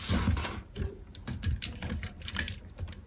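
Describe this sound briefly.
LEGO plastic bricks and plates clicking and tapping as hands handle the model, pressing parts on and pulling them off, with many small irregular clicks throughout.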